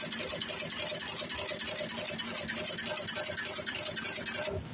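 Automatic LED insertion machine running at speed: a rapid, even mechanical clatter of about six or seven strokes a second from the insertion head. It drops away sharply near the end.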